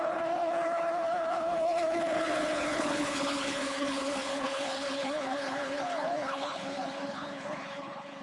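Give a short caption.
Racing long-tail boat's engine running flat out as the boat speeds past.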